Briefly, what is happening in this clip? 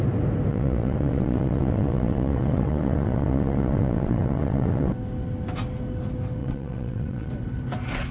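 Steady, low-heavy cabin noise of a Boeing 737 MAX in cruise flight, heard from a window seat by the wing.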